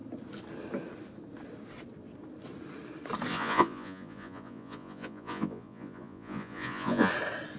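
A gloved hand working rubber vacuum hoses onto the ports of a new EVAP purge solenoid in the engine bay: rubbing and scraping, with a few sharp clicks and two louder stretches of handling, about three and a half and six and a half seconds in.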